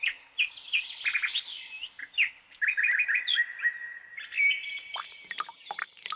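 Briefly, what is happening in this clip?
Small birds chirping and twittering in quick repeated notes.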